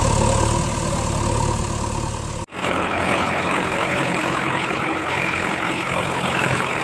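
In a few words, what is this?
engine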